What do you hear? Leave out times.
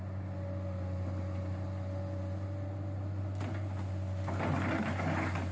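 Komatsu crawler excavator's diesel engine running steadily under hydraulic load, with a faint steady whine.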